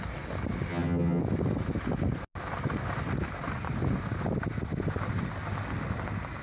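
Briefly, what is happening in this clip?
Wind buffeting a phone microphone, with the rumble of a moving vehicle underneath.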